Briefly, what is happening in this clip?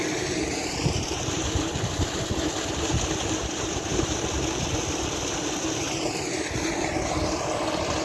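Water from a solar tube-well pump gushing out of a discharge pipe and splashing into a concrete tank: a steady rushing noise.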